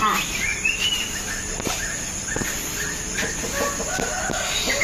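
Chickens clucking faintly, with two sharp clicks close together near the end.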